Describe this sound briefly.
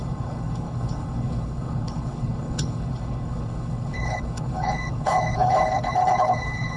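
Multimeter continuity beeper.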